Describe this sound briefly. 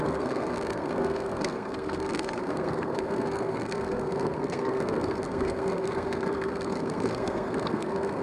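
Bicycle rolling along a rough paved road: continuous tyre and drivetrain noise with a steady hum and constant fine rattling and clicking.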